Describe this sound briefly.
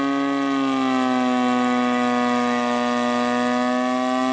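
Twin-supercharged Mazda 12A rotary engine in a Leyland tractor, running on light throttle while pulling a tractor-pull sled. It is a loud, steady, high-pitched drone.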